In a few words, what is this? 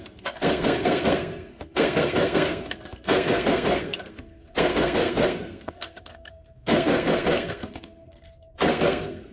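rifle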